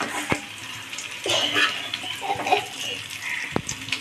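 Steel spoon scraping and tapping against a non-stick kadhai as fried potato pieces are scooped out of hot oil, with the oil sizzling; a few sharp taps stand out.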